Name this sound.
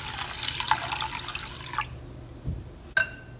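pouring water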